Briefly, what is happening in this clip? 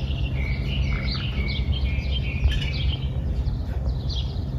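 Small songbirds chirping in quick runs of short notes over a steady low hum.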